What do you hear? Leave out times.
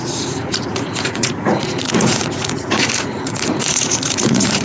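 Thin clear plastic crinkling and rustling in quick, scattered bursts as photocards are slid into plastic sleeves and the pockets of a photocard binder, with small clicks and scrapes of card against plastic.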